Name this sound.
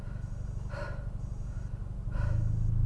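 car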